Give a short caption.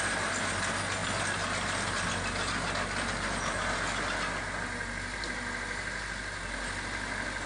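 Heavy diesel engine of earthmoving equipment (dump truck or bulldozer) running steadily, with a low hum and a thin high whine.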